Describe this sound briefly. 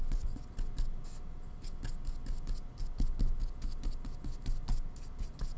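Flat paintbrush stroking and dabbing acrylic paint onto paper taped to a table: a steady run of soft scratchy brush sounds, with dull low thuds from the brush pressing against the table.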